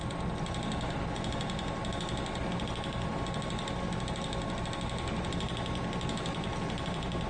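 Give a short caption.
Ashford Elizabeth 2 spinning wheel running under steady treadling while yarn is spun onto the bobbin: a steady wooden whir with a fine, rapid clatter that comes in regular pulses.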